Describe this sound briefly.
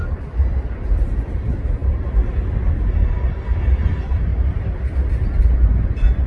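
Freight train of tank cars and covered hopper cars rolling past close by: a steady heavy rumble of steel wheels on rail.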